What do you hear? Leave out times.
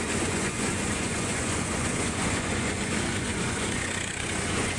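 Combine harvester engine running steadily.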